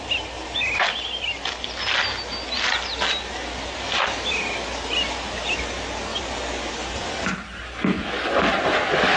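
Outdoor film ambience: birds chirping faintly now and then over a low steady background, with scattered light clicks. About seven and a half seconds in, it changes to a quieter indoor background.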